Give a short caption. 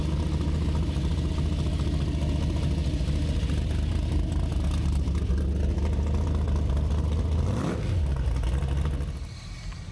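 Classic muscle cars and hot rods driving slowly past one after another, their engines running with a deep, low sound.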